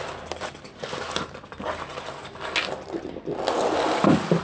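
Rustling and crinkling of a shiny plastic-coated pencil case being opened and its contents handled, with a few sharp clicks of pens; the loudest click comes a little before the end.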